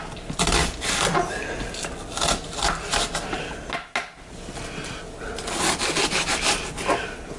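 Kitchen knife slicing through a whole peeled onion on a plastic cutting board: irregular rasping cuts with the blade tapping the board, and two sharp taps about halfway through.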